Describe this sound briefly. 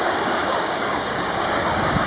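Sea water washing over shoreline rocks and spilling into rock pools: a steady rushing wash.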